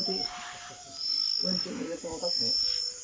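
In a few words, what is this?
insect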